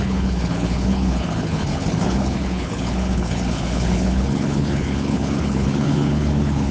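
502 big block Chevy V8 in a Malibu race car running steadily, its pitch shifting slightly about four seconds in.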